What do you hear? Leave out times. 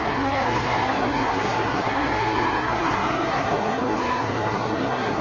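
A field of dirt-track modified race cars racing, their engines at full throttle blending into a loud, steady drone, with the pitch rising and falling as cars pass.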